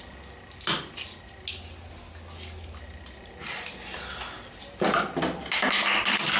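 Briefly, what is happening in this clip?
Small hard objects clinking and clattering as things are handled and moved about in a bathroom cabinet.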